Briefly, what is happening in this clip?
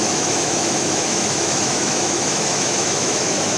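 Steady hiss and hum of running industrial machinery at a vertical CNC glass drilling and milling machine, with a faint low tone under the noise.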